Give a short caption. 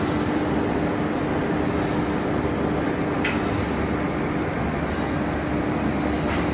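Aluminium coil colour-coating line running.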